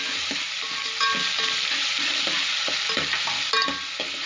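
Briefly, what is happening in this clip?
Chopped onions frying in hot oil in a steel pot, sizzling steadily. A steel ladle stirs them, scraping and clinking against the pot with a few short metallic rings.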